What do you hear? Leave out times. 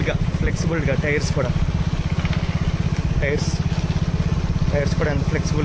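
People talking over a steady low rumble of wind and road noise from a moving vehicle.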